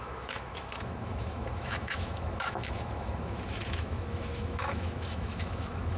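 A few short, scattered clicks and rustles over a low steady hum.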